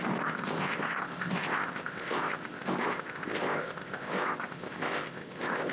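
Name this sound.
footsteps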